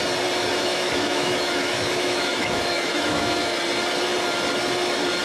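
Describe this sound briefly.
Electric mixer running steadily, beating heavy cream into whipped cream: a continuous motor hum and whine.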